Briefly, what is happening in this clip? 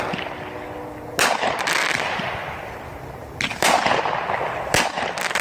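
Red Rhino 'Widow's Kiss' 200-gram 25-shot firework cake firing shot after shot.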